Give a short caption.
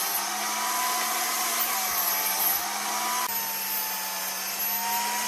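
Table saw running steadily.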